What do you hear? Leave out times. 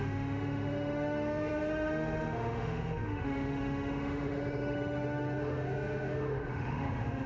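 Ford Escort race car's engine heard from inside the cabin under hard acceleration, its pitch climbing through each gear and dropping sharply at each gear change, several times. A few times the note dips steeply and swings back up.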